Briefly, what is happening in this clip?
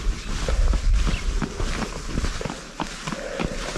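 Footsteps on sandy, gravelly ground: a long run of irregular light steps, with a few low rumbles along the way.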